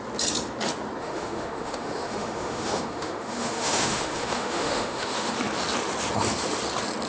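Cardboard box and plastic wrapping rustling and crinkling as a tripod is worked out of its carton. There is a brief scrape about half a second in, and steadier crinkling from about four seconds in.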